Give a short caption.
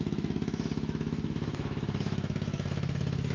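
An engine running at a steady speed, a fast, even pulsing throb.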